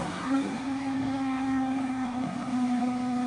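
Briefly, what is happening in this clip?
Pickup truck engine held at high, steady revs under heavy load while pulling a weight sled, tyres spinning in the dirt.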